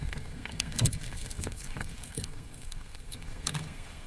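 Irregular light clicks and small knocks over a low rumble: fishing tackle and a kayak hull being handled while a fish is fought on a spinning rod.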